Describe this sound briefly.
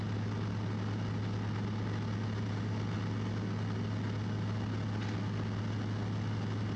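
Heavy diesel engines of road-paving machinery running steadily at a constant low hum.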